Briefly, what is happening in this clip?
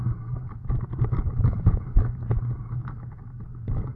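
Muffled ride noise of a vehicle-mounted camera going over a rough dirt trail: a steady low rumble with frequent knocks and rattles as the wheels hit bumps and stones.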